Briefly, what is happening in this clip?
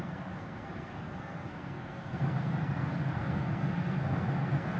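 Mercedes-Benz GLE SUV driving: a steady hum of engine and road noise that steps abruptly louder or quieter a few times.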